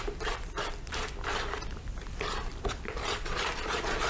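Repeated scraping and rubbing strokes as soap paste is stirred around a plastic container with hot water, working the lumps of soap so they dissolve.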